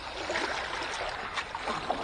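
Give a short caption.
Sea water lapping and sloshing close by, with a few faint splashes.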